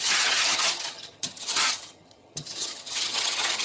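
Sheet of baking paper rustling and crinkling under the hands as it is rubbed with a block of butter. The noise comes in a few bursts with a short pause about halfway through.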